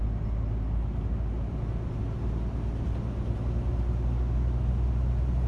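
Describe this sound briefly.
Volvo bus's engine running, heard from on board as the bus drives, its low note stepping up and down several times.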